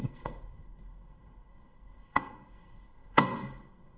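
Click-type torque wrench clicking twice, the second click louder, as it reaches its set torque of about 10 kg·m on a duralumin D16T stud held in a bench vise; the stud takes the load without giving way.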